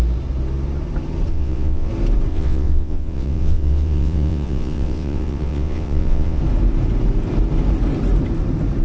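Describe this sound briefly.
Car driving at a steady pace: continuous low rumble of road and engine noise.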